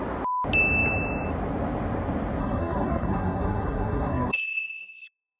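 Two clear, single bell-like dings over the steady rushing hum of an airliner cabin in flight, one about half a second in and one near the end. The sound cuts off abruptly just before the end.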